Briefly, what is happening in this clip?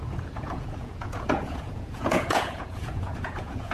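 Hard plastic parts of a tower fan's housing being handled and pressed together on a workbench.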